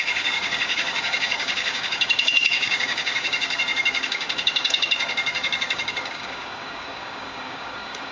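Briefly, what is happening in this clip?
Milling machine running.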